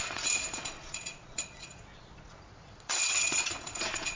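Disc golf discs striking the chains of a Veteran basket twice, about three seconds apart. Each hit sets the chains jangling, ringing on for about a second before dying away.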